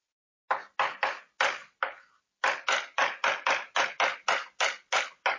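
Chalk hatching on a blackboard: quick diagonal strokes shading an area, each a sharp tap with a short scrape. First a few spaced strokes, then after a brief pause a steady run of about four a second.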